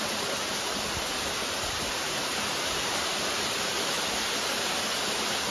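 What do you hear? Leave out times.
Steady rain falling, a dense, even hiss with no let-up.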